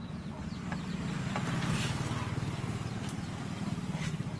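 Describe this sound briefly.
A small engine idling steadily, its low hum pulsing quickly.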